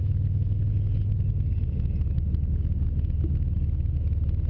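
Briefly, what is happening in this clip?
Turbocharged 2007 Ford Mustang V6 running with a loud, deep drone.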